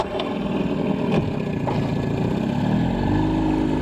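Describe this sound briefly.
Wind on the microphone and water around a boat.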